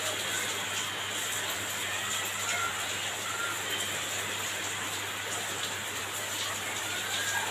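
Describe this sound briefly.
Electric hair clippers buzzing steadily while cutting short hair.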